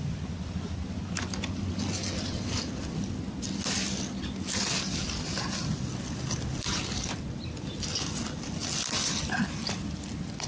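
Grass and gotu kola leaves rustling as a hand picks the plants, with several sharp snaps of stems breaking, the loudest near the end.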